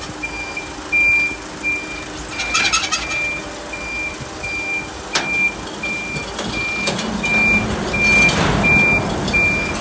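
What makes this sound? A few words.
truck beeper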